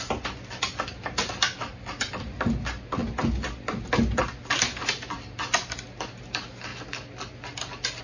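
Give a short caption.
Metal hand tool scraping and scratching over the surface of a freshly cast statue, cleaning off seams and rough spots in short irregular strokes.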